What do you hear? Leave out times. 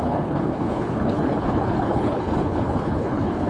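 CrossCountry Class 170 Turbostar diesel multiple unit.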